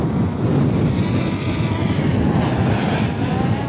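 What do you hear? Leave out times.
Quadcopter drone's propellers whining, the pitch wavering up and down as it manoeuvres, over wind buffeting the microphone.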